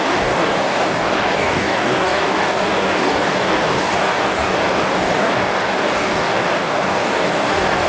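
Heavy rain falling on banana leaves: a steady, even hiss of many drops, with no let-up.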